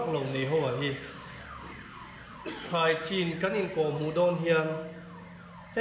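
A man speaking into a microphone, lecturing, with a short pause in the middle.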